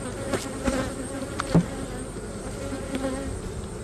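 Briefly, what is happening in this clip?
Honey bees buzzing in a steady drone over an open hive, with a few scattered light knocks and clicks.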